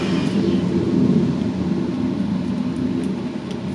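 Steady low background rumble of room tone, with a few faint ticks.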